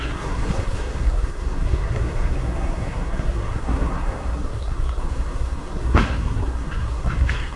Grožnjan, Croatia - at the edge of the small city
before sundown, winter time, distant trunks sawing, water drippings